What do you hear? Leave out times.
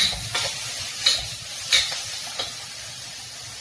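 Pork and garlic frying in a hot wok, with a steady sizzle. A metal spatula scrapes and clinks against the wok as the meat is stirred.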